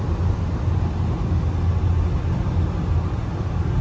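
Steady low road rumble of a car driving at freeway speed, heard from inside the cabin.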